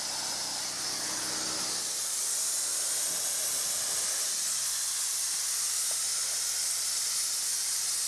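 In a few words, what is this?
arc gouging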